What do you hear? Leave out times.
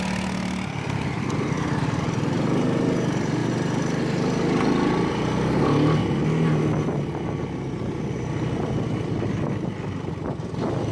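Honda Big Red's single-cylinder engine running while it is ridden, heard from the rider's seat.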